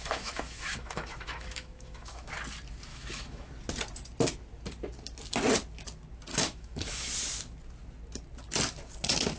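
A cardboard shipping case being handled and opened: a run of sharp knocks and clicks against the box, with a longer tearing sound a little past the middle as the packing tape is torn open.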